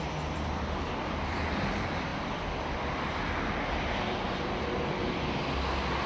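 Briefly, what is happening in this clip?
Motor vehicles passing one after another: a steady rush of traffic noise with a low rumble, swelling and easing a few times.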